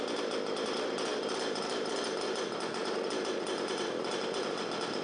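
32cc Zenoah two-stroke engine of a 1/5-scale RC truck running steadily just after being pull-started, stopping right at the end. It has just started from cold after sitting for years, and the owner thinks it could use some tuning.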